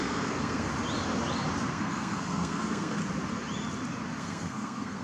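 Steady outdoor background noise: a low rumble under an even hiss, like distant traffic, with a few short high chirps about a second and a half, one and a half and three and a half seconds in.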